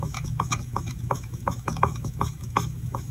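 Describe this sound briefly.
Wooden stir stick stirring two-part tub and tile paint, hardener mixed in, in a plastic bucket.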